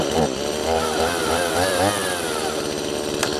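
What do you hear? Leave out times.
Stihl MS170 two-stroke chainsaw engine running just after starting.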